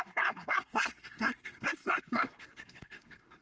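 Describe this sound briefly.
Hunting dogs barking and yipping in quick runs at an armadillo cornered in its burrow.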